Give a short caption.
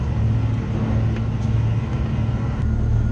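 Ferry's engines running with a steady low drone, with a few faint clicks over it.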